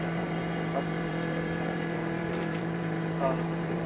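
A steady drone held on one pitch, with a stack of overtones, sounding between lines of a chanted Sanskrit prayer.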